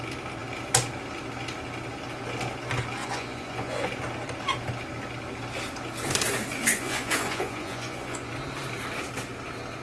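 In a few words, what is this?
metal parts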